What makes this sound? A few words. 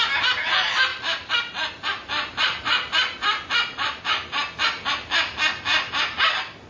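parrot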